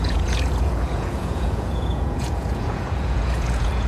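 Steady low hum under a faint even hiss, with a few faint soft ticks.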